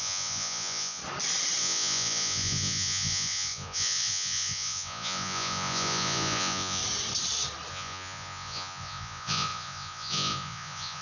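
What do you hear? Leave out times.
Compressed air hissing steadily from an air hose held at a truck wheel's steel rim.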